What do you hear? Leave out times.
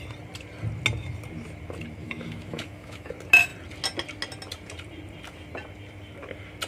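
Metal spoons and forks clinking and tapping against ceramic bowls and plates as several people eat, in irregular sharp clinks, over a faint steady hum.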